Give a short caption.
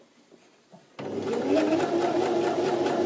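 Janome 725s Sewist sewing machine stitching the folded edge of a narrow rolled hem.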